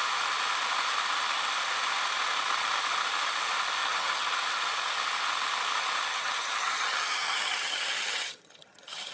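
Steady rush of water flowing out through the well's plumbing while the well pump runs. It cuts off sharply about eight seconds in, then comes back fainter for a moment before dropping again.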